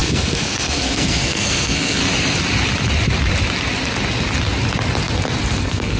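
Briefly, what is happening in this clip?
Steady rain outdoors, with scattered ticks of drops and a low wind rumble on the microphone.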